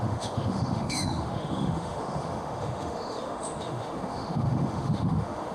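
Small birds chirping and calling, with many short high calls, several of them falling in pitch, over a low rumble.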